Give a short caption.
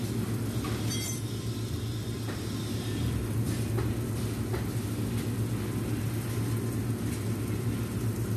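Submerged arc welder running a continuous weld: a steady electrical hum under an even crackle and sizzle with scattered faint clicks.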